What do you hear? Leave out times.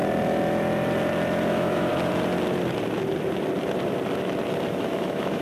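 Yamaha MT-07's 689 cc parallel-twin engine with a tuned aftermarket exhaust, heard from on board while riding: the revs climb and fall repeatedly as the rider works the throttle and gears.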